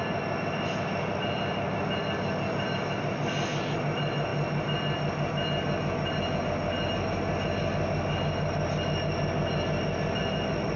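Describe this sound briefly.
Norfolk Southern diesel locomotives working as a mixed freight train starts to move.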